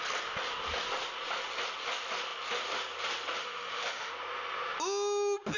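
Hot Wheels Criss Cross Crash track running: its motorized boosters whir steadily while die-cast cars clatter and rattle through the plastic track and loops. About four and a half seconds in, a high, drawn-out vocal cry rises over it and falls away.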